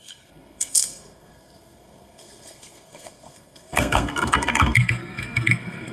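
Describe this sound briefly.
Plastic handling clicks from a mini desktop vacuum cleaner's base and battery compartment as a battery is fitted.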